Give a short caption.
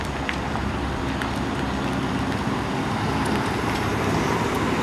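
Mercury Grand Marquis sedan rolling slowly past close by, its engine running under tyre noise.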